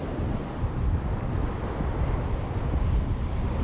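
Ocean surf breaking and washing up a sand beach, with wind buffeting the microphone as a steady low rumble.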